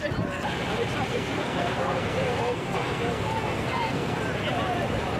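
Crowd of people talking at once, many voices overlapping, over a steady low background rumble.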